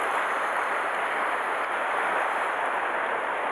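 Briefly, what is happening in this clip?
Steady wash of sea surf on a rocky shore.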